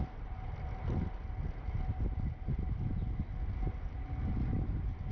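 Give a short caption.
Street noise while riding a fixed-gear bike through city traffic: a steady, gusty rush of wind on the action camera's microphone, with traffic underneath.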